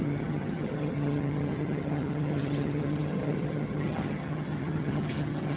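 City bus heard from inside the passenger cabin as it drives: a steady engine and road rumble with a faint steady whine, and a few sharp rattles from the interior fittings.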